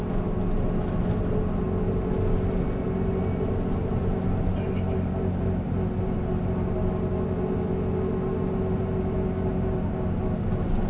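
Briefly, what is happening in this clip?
Mercedes-Benz O305 city bus's diesel engine running steadily, its drone drifting only slightly in pitch.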